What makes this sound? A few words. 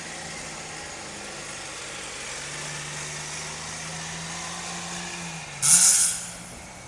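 vehicle engine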